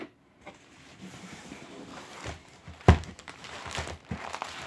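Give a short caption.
Plastic packaging from a diamond painting kit crinkling and rustling as it is handled.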